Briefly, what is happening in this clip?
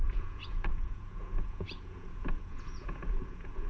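Footsteps of a person walking on pavement.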